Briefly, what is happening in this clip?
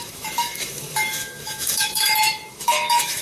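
Sheep's cencerro (metal neck bell) clanking in irregular clusters as the ewe wearing it moves about.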